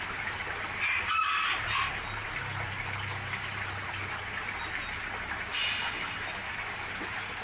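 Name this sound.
rooster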